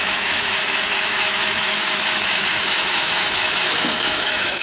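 Vacuum cleaner running with a steady whirr and a faint hum, a few sharp clicks near the end, after which it gets quieter.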